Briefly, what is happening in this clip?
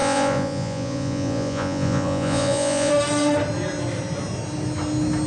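CNC router spindle whining as its bit cuts a design into a wooden door panel, with the hiss of the cutter in the wood.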